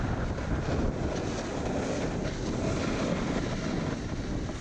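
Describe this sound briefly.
Wind buffeting the microphone of a camera moving downhill, over a steady rumbling scrape of edges sliding across packed snow.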